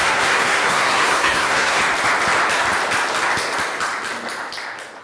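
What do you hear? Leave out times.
Audience applauding.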